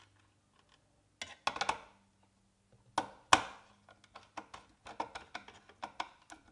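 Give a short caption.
Screwdriver and wire leads clicking and knocking against the metal terminal blocks of a rotary phase converter's control panel as the leads are fitted and the terminal screws tightened.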